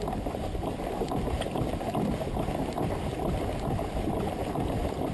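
Water lapping and splashing against the hull of a Hobie pedal kayak moving slowly backwards under its reversed Mirage drive, with many short, irregular splashes and knocks.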